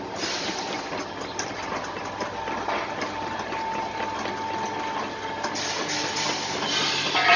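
Inclined cleated belt conveyor running: its electric drive motor gives a steady whine, with light clattering from the belt running over the rollers. Near the end there is a brief, louder high squeal.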